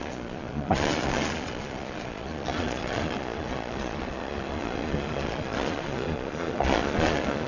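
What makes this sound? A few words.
freight train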